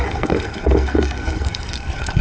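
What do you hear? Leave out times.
Scuba diver breathing through a regulator, heard underwater.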